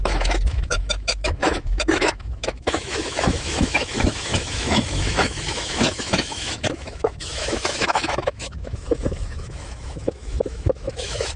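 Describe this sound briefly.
Dishes washed by hand: a sponge scrubbing metal pots, pots and pans knocking and clinking against each other and the sink, and tap water running and splashing in several stretches as they are rinsed.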